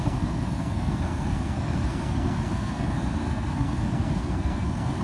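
Flamethrower blasting a continuous jet of burning fuel: a loud, steady rush of flame.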